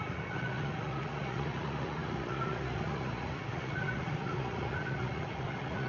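Motorcycle engine running at a steady cruise while riding, with road and wind noise.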